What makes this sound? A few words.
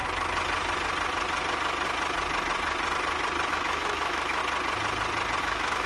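sand scooping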